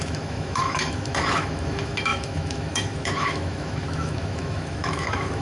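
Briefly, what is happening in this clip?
Metal spoon scraping a non-stick pan and scooping roasted peanuts into a bowl: irregular scrapes and clinks, about ten in all, over a light sizzle of hot oil.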